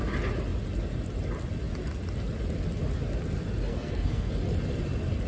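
Freight train of autorack cars rolling past, a steady low rumble of steel wheels on rail.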